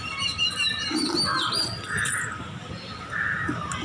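Birds chirping with short, high calls, one with a falling note about one and a half seconds in. Under them, soft scraping as a steel spoon scoops roasted semolina out of a small clay pot.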